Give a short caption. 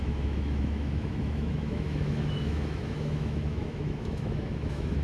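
Bus engine and road noise heard from inside the moving bus: a steady low rumble with a hiss over it.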